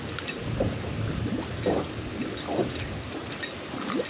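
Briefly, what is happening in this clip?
Small water slaps against a bass boat's hull.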